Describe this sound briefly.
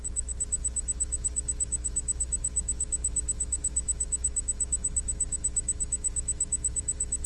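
Steady low electrical hum and faint hiss from a CB radio base station idling between transmissions, with a thin high-pitched whine over it; no one is keyed up on the channel.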